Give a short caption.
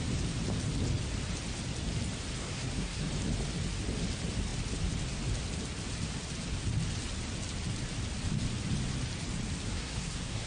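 Steady rain falling.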